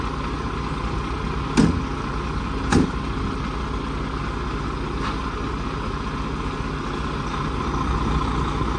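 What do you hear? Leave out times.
Heavy dump truck's diesel engine idling steadily. Three short sharp knocks break through.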